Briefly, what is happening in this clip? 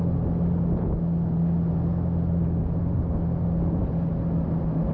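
Toyota Land Cruiser 80 Series' 4.5-litre straight-six running steadily under way, a low even drone with tyre and wind noise on the microphone, rising in short surges a few times.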